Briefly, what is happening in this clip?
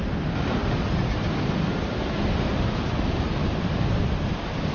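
Kvernufoss waterfall plunging into its pool: a loud, steady rush of falling water, with wind buffeting the microphone.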